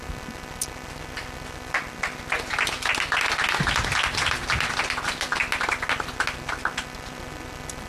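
A small audience applauding with hand claps. The clapping starts about one and a half seconds in, is densest in the middle and thins out near the end.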